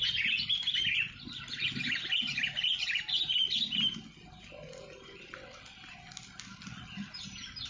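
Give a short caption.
Sooty-headed bulbuls calling in fast, chattering runs of notes.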